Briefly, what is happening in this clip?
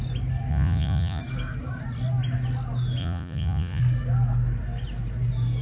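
Small birds chirping, many short quick calls overlapping, over a steady low hum.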